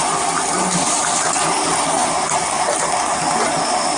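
Steady, even background hiss with no distinct events, only a few faint ticks.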